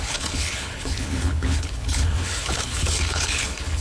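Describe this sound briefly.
Patterned scrapbook paper rustling and crinkling as a glued, folded paper accordion is handled and pressed down by hand, with irregular soft taps and clicks.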